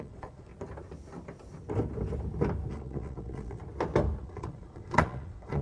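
Hand work on a car dashboard: a screwdriver and metal trim parts clicking, tapping and scraping in scattered small knocks, the sharpest about four and a half seconds in.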